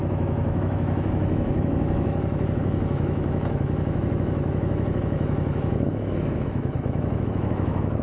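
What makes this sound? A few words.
motorcycle engine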